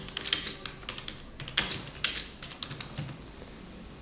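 Typing on a computer keyboard: irregular, scattered keystrokes.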